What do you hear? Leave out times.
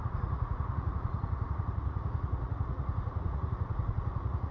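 Motorcycle engine running at low city speed, heard from the rider's seat.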